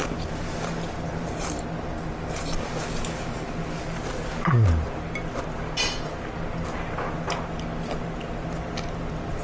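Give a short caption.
Eating noodle soup: chopsticks and a soup spoon clicking and clinking against a ceramic bowl, with noodles being slurped and chewed, over a steady low hum.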